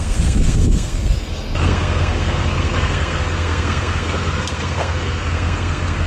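A pressure washer jet spraying water against a truck for about the first two seconds. After an abrupt change, a GMC 3500 pickup engine runs steadily as the truck drives slowly forward.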